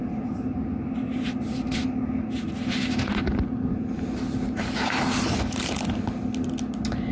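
A hardcover picture book's paper page being turned: a few soft handling ticks, then a brief papery rustle about five seconds in, over a faint steady low hum.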